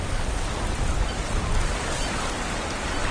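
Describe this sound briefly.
Sea waves washing over and around shore rocks: a steady rush of water.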